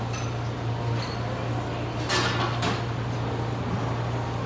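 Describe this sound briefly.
A steady low machine hum runs throughout.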